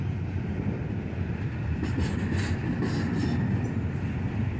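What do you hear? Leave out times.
A double-stack container freight train's well cars rolling past on the rails, with a steady low rumble and wheel clatter.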